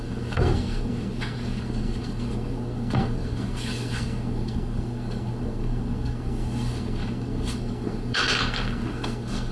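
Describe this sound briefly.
Handling of plywood sheets and an aluminium track-saw guide rail on a workbench.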